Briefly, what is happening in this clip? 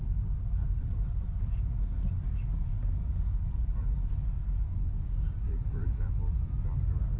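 Steady low road and tyre rumble inside the cabin of a moving Honda Grace hybrid sedan.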